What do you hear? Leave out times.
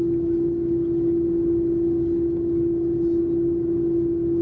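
Airbus A330-300's GE CF6 turbofan engines at low taxi thrust, heard inside the cabin over the wing: a steady rumble carrying one constant hum.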